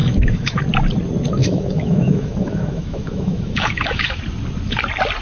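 Water splashing and dripping around a kayak paddle blade held at the surface: a few short splashes, the sharpest right at the start, over a low steady rumble.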